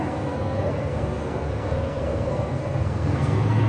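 Steady low rumble and hiss of room background noise with no distinct events.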